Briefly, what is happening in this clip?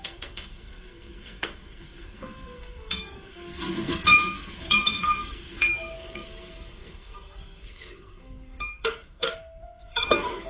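Metal ladle and steel bowl clinking and scraping against a pot on a wood-fired mud stove, with a sizzle from the hot pot. Sharp clicks of metal on metal come scattered through.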